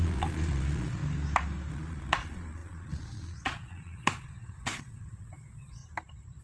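Machete chopping firewood on a wooden block: a series of sharp wooden knocks, about six or seven blows starting about one and a half seconds in, spaced roughly half a second to a second apart.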